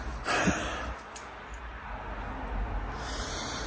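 A man's soft exhale close to the microphone about half a second in, then faint room noise.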